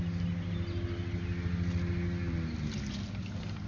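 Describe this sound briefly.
An engine or motor running steadily.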